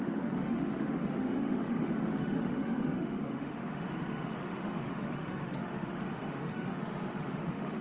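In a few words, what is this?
airliner cabin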